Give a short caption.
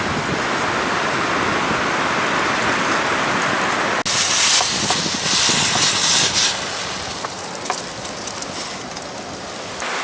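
Food sizzling in a frying pan over a small camp fire, a steady hiss that breaks off and resumes abruptly several times, with a few light clicks.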